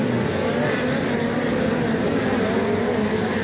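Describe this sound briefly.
Several speedway race cars lapping the track together: loud, continuous engine noise whose pitch keeps wavering up and down as the cars go round.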